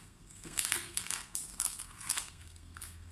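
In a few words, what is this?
plastic packaging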